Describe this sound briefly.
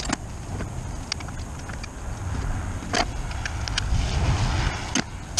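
Several sharp metallic clicks of tools on the engine.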